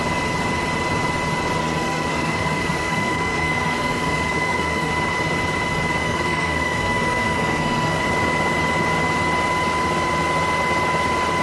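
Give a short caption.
Aircraft turbine engines running steadily: a constant high whine over a broad, even rush of engine noise.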